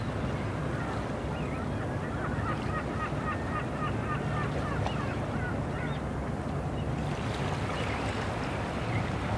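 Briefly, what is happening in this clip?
Harbour soundscape: a steady low rumble of boat engines over lapping water.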